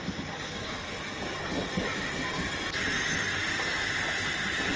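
Steady cooking hiss from pans on a stove. About three seconds in it changes abruptly to a louder, brighter sizzle of oil heating in a black karai.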